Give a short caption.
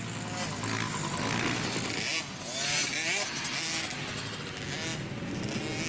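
Small Honda CRF110 dirt bikes' single-cylinder four-stroke engines revving up and down on the track, their pitch repeatedly rising and falling.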